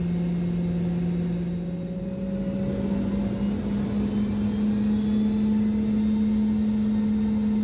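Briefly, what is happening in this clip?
Boeing 717-200's rear-mounted Rolls-Royce BR715 turbofans heard inside the cabin while taxiing.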